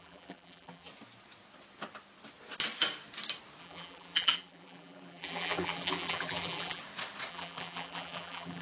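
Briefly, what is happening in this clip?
Small metal-on-metal clinks and knocks from a cutting tool being fitted into a metal lathe's tool post.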